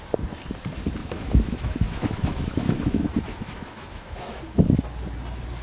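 Footsteps of several children walking across a floor: an irregular run of light knocks and scuffs, with one louder thump about four and a half seconds in.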